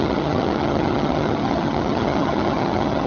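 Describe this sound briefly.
A fishing boat's engine running steadily under load as the boat pushes through breaking surf, mixed with the rush of waves and spray.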